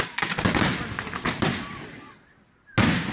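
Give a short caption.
Aerial firework shells bursting in four quick salvos of sharp bangs, each salvo echoing away before the next.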